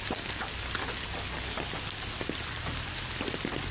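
Steady rain ambience, with scattered sharp ticks of individual drops.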